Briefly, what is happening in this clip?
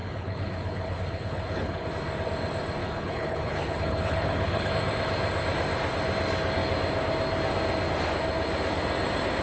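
Class 66 diesel locomotive running light past at slow speed.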